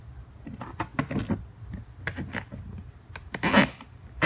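A nylon zip tie being fed through drilled holes in a corrugated plastic (coroplast) sheet and pulled, giving several short plastic scrapes and rustles that grow louder toward the end.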